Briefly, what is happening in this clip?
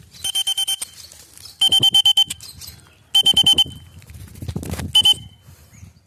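Lovebirds calling loudly.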